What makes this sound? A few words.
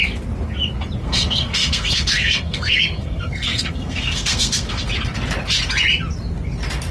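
cockatiel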